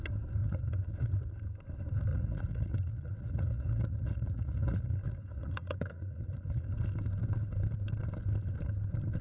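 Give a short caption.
Mountain bike ridden along a dirt singletrack, heard from a camera mounted on the rider or bike: a steady, loud rumble of wind on the microphone and tyres rolling over packed dirt, with frequent small clicks and rattles from the bike over the bumps.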